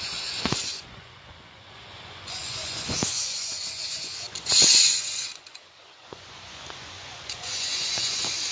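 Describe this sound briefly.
Heavy rain hissing steadily, with a fishing reel's ratchet clicking now and then as sharp single clicks.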